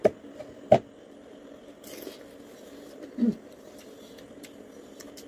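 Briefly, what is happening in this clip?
Eating sounds: mouth clicks and chewing of roasted pork eaten by hand.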